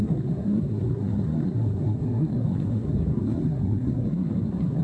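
Steady low rumble of a jet airliner in flight, heard inside the cabin at a window seat over the wing, with the flaps extended.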